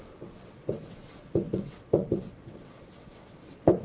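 Felt-tip marker writing on a whiteboard: a series of short, faint strokes, with a louder short sound just before the end.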